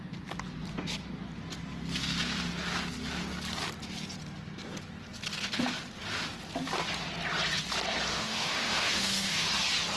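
Hands crushing a dry sand-cement block: gritty crunching and crackling as it crumbles, with the grit falling into a basin of water. Near the end the hands rub and swish the wet grit in the water.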